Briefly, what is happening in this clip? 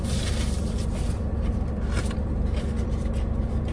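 Close-up eating sounds.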